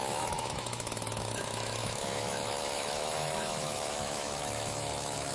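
Gas-powered ice auger running, its spiral bit drilling a hole through lake ice. The engine revs up about a third of half a second in, then runs steadily under load.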